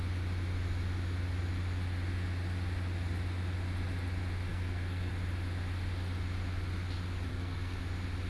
Next to the station, small Town
Taitung County, Taiwan